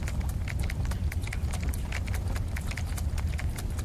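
Rapid, irregular sharp clicks, several a second, over a steady low rumble of wind on the microphone.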